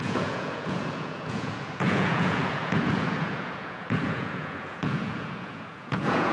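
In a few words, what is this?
basketball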